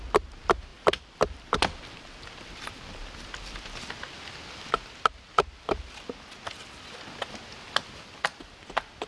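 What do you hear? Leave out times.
Hand axe carving a wooden spoon ladle blank braced against a chopping stump.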